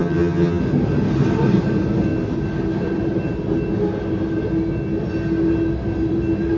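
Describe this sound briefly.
Freight train of coal hopper cars rolling steadily past a grade crossing, heard from inside a car. A steady tone sits under the even rolling noise.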